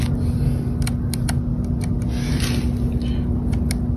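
Steady low hum with scattered light clicks and ticks as the stopped chainsaw's bar and chain are handled.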